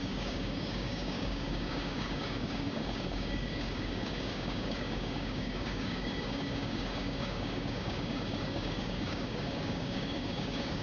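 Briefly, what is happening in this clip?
Freight train rolling at speed, heard from aboard a car: a steady rumble and rattle of steel wheels on rail.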